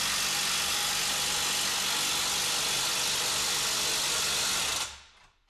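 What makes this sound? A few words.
power tool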